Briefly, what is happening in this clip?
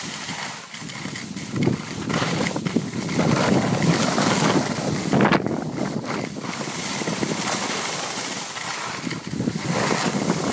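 Wind buffeting the microphone of a moving skier, mixed with skis hissing and scraping over packed snow.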